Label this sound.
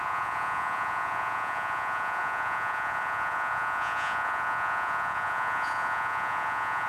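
model train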